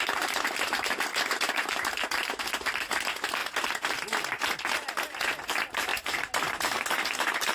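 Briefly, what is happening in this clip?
A small group of people clapping hands in steady, sustained applause, the claps dense and overlapping with no break.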